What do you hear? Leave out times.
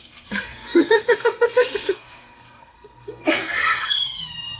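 Kitten meowing.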